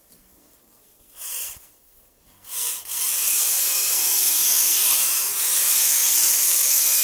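Stihl MSA 161 T battery top-handle chainsaw run in two short bursts, then cutting through a small branch for about five seconds, a loud steady hiss of the small-pitch chain in the wood.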